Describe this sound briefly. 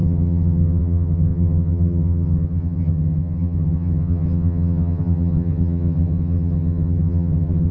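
Road traffic heard from a moving motorcycle: a steady low rumble of engines and road noise, with passing cars and motorbikes.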